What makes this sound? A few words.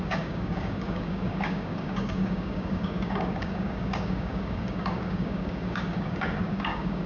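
hand tools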